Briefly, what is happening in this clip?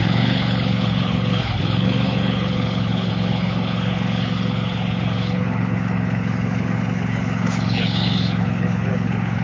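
Riding lawn tractor's small engine running steadily as it is driven slowly.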